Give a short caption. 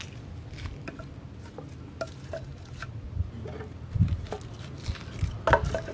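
Scattered light taps and clicks of food preparation: a knife cutting on a wooden board and dishes being handled.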